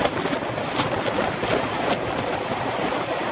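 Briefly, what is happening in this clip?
Wind buffeting the microphone of a camera riding along with a cyclist, a steady loud rush of noise with no break.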